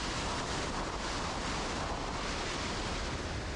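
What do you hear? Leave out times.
Ocean surf breaking and washing up a sandy beach, a steady rush of waves, with wind buffeting the microphone and adding a heavy low rumble.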